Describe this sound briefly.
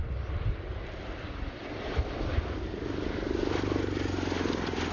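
CV-22B Osprey tiltrotor making a low, close pass with its nacelles tilting toward helicopter mode.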